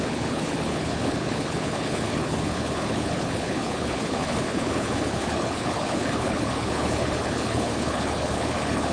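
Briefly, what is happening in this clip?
Swollen, muddy flood river rushing steadily over its rapids: a continuous, even roar of fast water.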